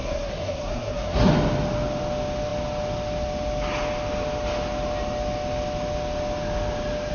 one minute for this corner: Ulica heroja Saranoviča and Kraljeviča Marka ulica
Maribor, Slovenia, 20 August